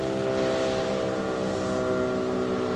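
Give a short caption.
Sentry 10V2T dual-tone outdoor warning siren sounding during a test: a steady, chord-like wail of two blended tones, holding at full level.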